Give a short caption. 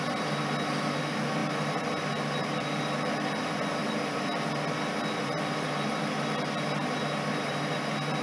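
Colchester lathe running steadily while turning a disc of thin stainless steel sheet clamped against a pressure turning tool: a constant machine hum with several steady tones.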